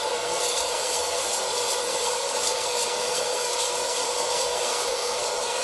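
Hot-air popcorn popper roasting green coffee beans: its fan blowing a loud, steady rush with a hum, while the beans rattle and rub as they tumble and are stirred with a stick. This is the early drying stage, before first crack.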